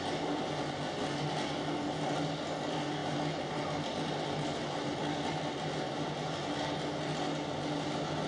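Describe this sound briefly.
Recorded rain sound in a stage soundtrack: a steady, unbroken hiss of falling rain with a low steady hum beneath it.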